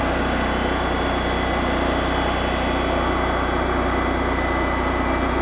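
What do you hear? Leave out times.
Timber King 2000 bandsaw mill running steadily, its engine under load as the band blade cuts along a white willow log.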